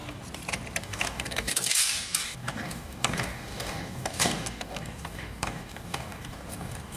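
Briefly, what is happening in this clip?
A screwdriver turning out the screws of a laser printer's power supply board: irregular small metallic clicks and scrapes.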